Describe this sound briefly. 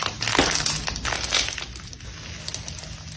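Thick, bumpy green slime being stretched and squished by hand, giving a dense run of small clicks and pops.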